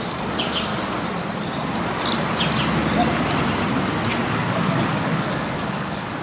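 Outdoor background hiss with small birds chirping: scattered short high chirps and a thin high note repeated about once a second. It fades out near the end.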